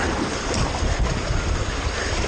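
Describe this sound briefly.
Kayak paddle blades dipping and splashing on alternating strokes over rushing river water, with wind buffeting the microphone.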